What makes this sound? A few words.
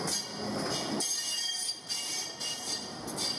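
tram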